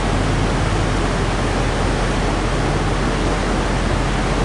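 Steady rush of a shallow stream running over rocks.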